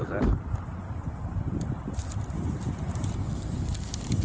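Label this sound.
thump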